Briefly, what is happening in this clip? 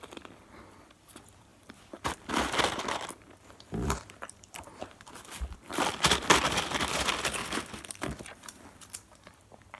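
Dry, salty pretzel sticks being crunched and chewed in irregular bouts, with short pauses between mouthfuls.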